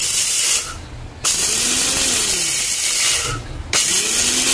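Prestige 500 W mixer grinder running in pulses, grinding dry black gram (urad dal) to a fine powder in its small steel jar. It cuts out and starts again twice, the motor's whine falling and then rising each time.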